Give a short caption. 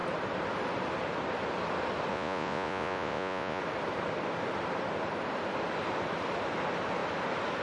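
Steady rush of Lake Michigan surf and wind, an even noise with no breaks or distinct events.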